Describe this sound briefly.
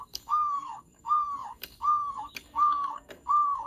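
Perkutut (zebra dove) cooing: two long runs of short, falling coo notes that come faster and faster.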